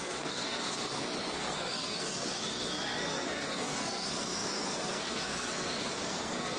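A pack of radio-controlled dirt oval race cars running laps, their motors whining high and rising and falling in pitch as they pass through the turns, over a steady rush of noise.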